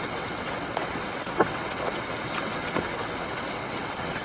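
Steady, high-pitched chorus of singing insects, with a few faint sharp ticks and crackles.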